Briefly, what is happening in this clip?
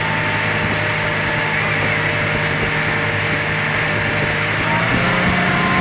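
Ski boat's engine running steadily under way while towing a water skier, over the rush of wind and water.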